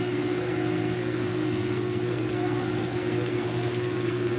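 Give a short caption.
Steady mechanical hum with a couple of constant low tones, unchanging throughout, like a running fan or similar motor in the room.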